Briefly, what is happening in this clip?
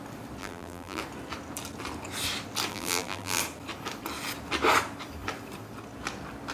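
Close-up eating sounds: chewing crunchy bibimbap made with raw young radish greens, with small clicks of spoons on dishes and a few noisy slurps. A steady low hum runs underneath.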